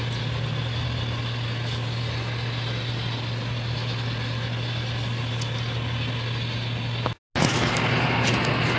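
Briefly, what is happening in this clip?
A steady low machine hum, like a motor or engine running.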